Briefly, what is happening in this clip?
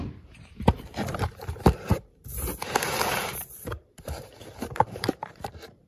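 Close-up handling noise on a wooden table: irregular knocks and gritty scraping as a sheet of paper is pushed across the surface right by the phone's microphone. It sounds like driving on an unpaved road.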